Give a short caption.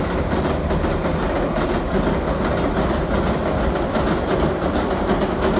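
JR Nara Line electric train crossing a steel girder railway bridge: a steady rumble with many quick wheel clicks over the rails.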